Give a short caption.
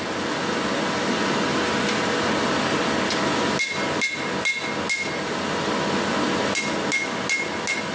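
Hammer blows on a sword blade over the anvil in four short groups of two to eight strikes, each ringing sharply, over a steady droning background.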